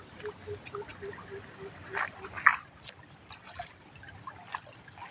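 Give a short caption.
Soft, sporadic splashing and dripping of stream water as a gill net is handled while wading.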